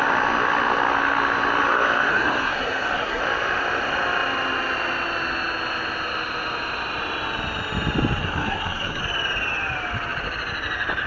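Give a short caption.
Hausler 500 SE radio-controlled helicopter's motor and rotor whining steadily in flight.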